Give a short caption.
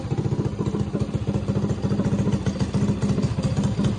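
Predator 212cc single-cylinder engine of a drag minibike firing up for the first time.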